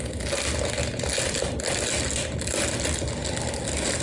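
Plastic packaging crinkling faintly as it is handled, with scattered small crackles.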